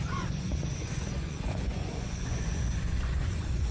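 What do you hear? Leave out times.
Outdoor ambience: a steady low rumble of wind on the microphone.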